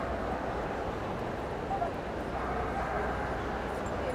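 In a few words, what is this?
dog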